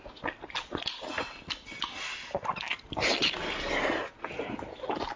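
Close-miked wet eating sounds: lip smacks, squelching bites and chewing of a saucy meat roll, with many short clicks. About three seconds in come breathy stretches of air drawn in and blown out over food that is too hot.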